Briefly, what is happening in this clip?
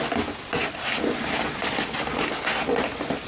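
Fingers pressing and rubbing moistened brown gummed paper tape down onto a torn cardboard box edge: scattered small scratches, taps and papery rustles.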